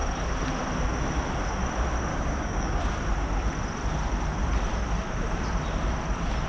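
Insects, crickets by their sound, trilling steadily at one high pitch over a low, steady rumble.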